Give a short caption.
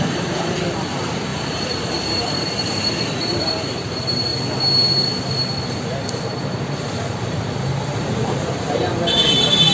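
Steady background noise inside a busy shop, with indistinct voices and a thin, steady high-pitched whine.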